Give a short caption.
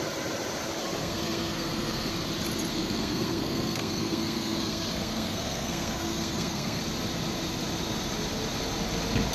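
Porsche Boxster S climate-control blower fan running steadily in the cabin over the flat-six engine idling.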